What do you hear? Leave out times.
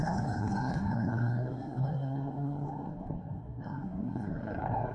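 C3 Chevrolet Corvette's V8 accelerating away, its pitch rising through two or three gear changes as it fades into the distance.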